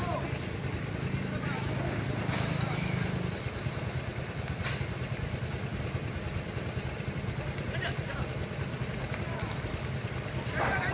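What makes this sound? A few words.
truck engine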